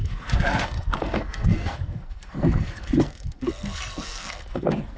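Spinning fishing reel (Daiwa Certate) working under the load of a hooked fish, with mechanical clicking and whirring, over water slapping and wind buffeting the microphone.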